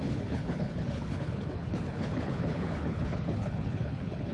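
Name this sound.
train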